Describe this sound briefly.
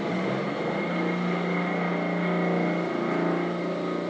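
Walk-behind concrete floor grinder grinding thinset mortar off a concrete slab, with its Makita dust-extraction vacuum running.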